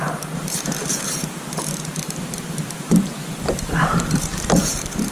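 Small waves slapping against a kayak hull, with scattered knocks; the two strongest knocks come about three and four and a half seconds in.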